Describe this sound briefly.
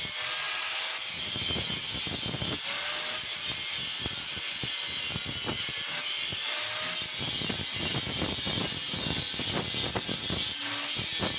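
Handheld electric grinder grinding the weld joints of a steel tubular window grill: a continuous harsh, hissing grind of the disc on steel, the motor's whine dipping and rising as the tool is pressed on and eased off.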